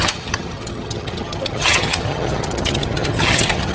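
Scattered light rustles and clicks of a gloved hand gripping and working at a spin-on oil filter by hand, over a steady low hum.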